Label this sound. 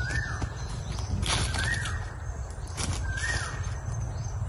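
chicken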